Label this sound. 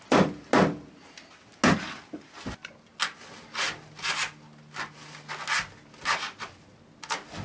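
mallet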